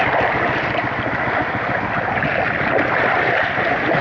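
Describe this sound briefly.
Shallow brown floodwater sloshing and splashing as people wade through it on foot, with irregular small splashes from their steps.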